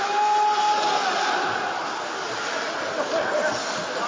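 Arena noise at an ice hockey game: steady crowd murmur, with a held tone lasting about a second near the start. A few short knocks come near the end.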